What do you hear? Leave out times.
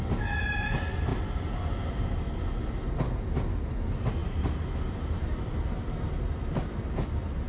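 DART electric commuter train at the platform.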